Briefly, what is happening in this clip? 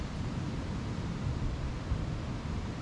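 Steady rush of surf breaking on the beach, with wind rumbling on the microphone.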